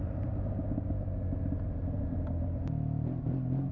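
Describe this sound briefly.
Yamaha T-Max scooter's parallel-twin engine running as the scooter slows, its pitch sinking gradually.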